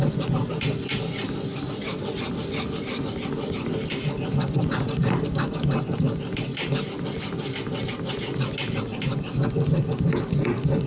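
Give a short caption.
A steel knife blade stroked back and forth across a wet whetstone: a rhythmic gritty rasping, uneven in loudness.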